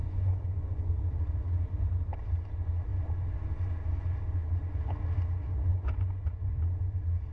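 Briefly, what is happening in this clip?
A car driving at road speed, heard from inside the cabin: a steady low engine and road rumble with a faint tyre hiss, broken by a few brief light ticks.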